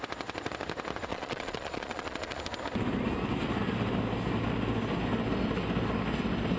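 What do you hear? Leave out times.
Rapid automatic gunfire over running engines.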